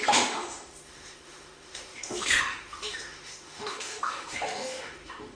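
Bath water splashing as a baby's hand slaps and sweeps through it, in uneven splashes with two louder ones, one just after the start and another about halfway through.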